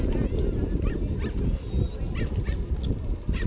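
Loud, uneven low rumble, with short high-pitched calls or shouts breaking through it several times.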